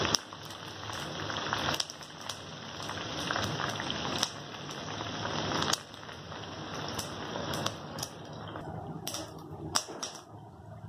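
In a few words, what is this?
deep frying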